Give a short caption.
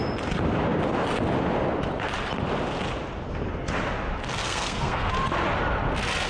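Firecrackers and fireworks going off in a street.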